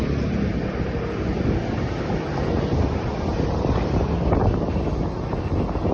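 Wind buffeting the microphone on a moving motorcycle, with the bike's engine running under the rumble. There is a brief louder gust a little past halfway.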